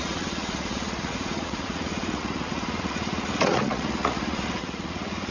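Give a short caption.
Norwood LumberPro HD36 portable bandsaw mill running steadily, its gas engine driving the band blade along the log.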